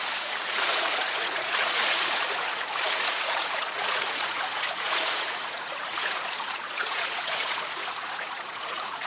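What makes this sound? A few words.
splashing water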